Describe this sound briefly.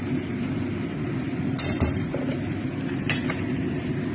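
Oil frying in a nonstick wok on a gas stove, under a steady hiss and hum.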